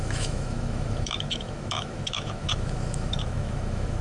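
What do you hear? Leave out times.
Hands handling a plastic servo hatch cover against an RC model airplane's covered surface: scattered light clicks and taps, with a sharp click late on, over a low steady rumble.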